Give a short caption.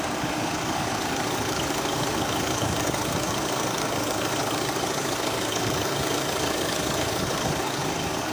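Opel Movano van's 2.3-litre four-cylinder turbodiesel engine idling steadily, heard with the bonnet open.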